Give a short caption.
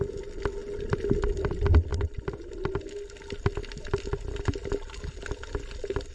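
Underwater sound over a coral reef, heard through an action camera's waterproof housing: a muffled low rumble of moving water with a steady, wavering low hum and many faint scattered clicks.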